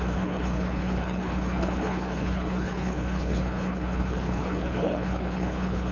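Steady low hum with an even hiss over it: constant background noise on the recording.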